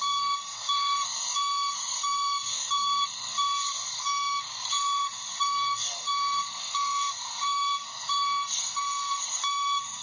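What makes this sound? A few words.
backup alarm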